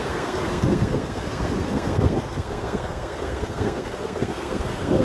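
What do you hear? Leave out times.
Steady rush of a waterfall splashing onto a rocky creek bed.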